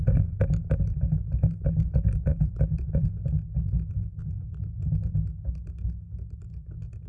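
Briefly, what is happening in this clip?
A long rapid series of buried explosive charges detonating.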